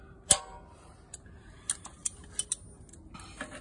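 A sharp metallic click about half a second in, then a scatter of lighter clicks and taps, from the hot water heater's brass pressure relief valve lever and a socket wrench being handled.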